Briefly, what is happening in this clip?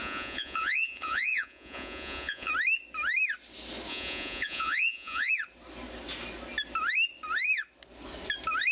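Cockatiel giving short, sharp whistled chirps, each one a quick rise and fall in pitch, mostly in pairs and repeated over and over. Stretches of scratchy, hissing noise come between some of the chirps.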